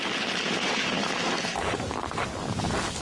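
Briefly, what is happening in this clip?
Crackling crunch of footsteps and a pulled sled on packed snow.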